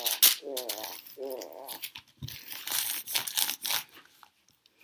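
Thin Bible pages being leafed through by hand, a run of paper rustles and crackles that dies away after about four seconds. A few short wavering squeaks sound in the first two seconds.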